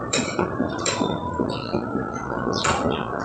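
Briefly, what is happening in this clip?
Metal spoon clinking against a ceramic bowl while scooping rice porridge: four sharp clinks.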